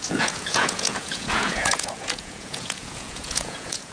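Impala hooves clattering and scuffing on dry, leaf-strewn ground as the herd bolts: an irregular run of sharp clicks and crackles, loudest about one and two seconds in.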